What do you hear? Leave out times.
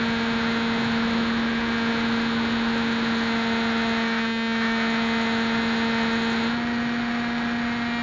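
Electric motor and propeller of a Hobby King Bixler RC plane in flight, picked up by its onboard 808 keychain camera: a steady buzzing drone with air rushing past.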